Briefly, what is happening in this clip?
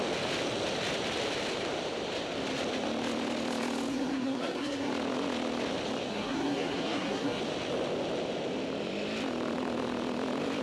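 Dirt bike engine running under load while riding a rough dirt trail, its pitch rising and falling with the throttle over a steady rushing noise.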